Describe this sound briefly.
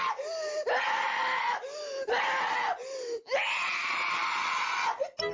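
A boy screaming: several long, shrill screams in a row with short breaks between them, the last one the longest.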